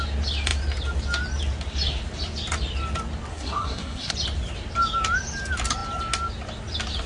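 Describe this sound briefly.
Scattered metal clicks and clinks from the sheet-metal frame and parts of an old gas stove being handled and worked with pliers.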